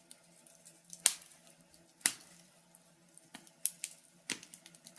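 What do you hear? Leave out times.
Wood fire crackling in a stove: irregular sharp pops, sometimes a few in quick succession, over a faint steady hum.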